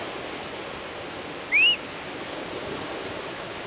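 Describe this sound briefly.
Small surf breaking and washing up on a sandy beach.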